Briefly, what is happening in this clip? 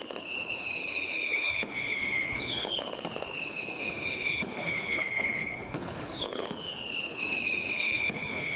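Aerial fireworks display.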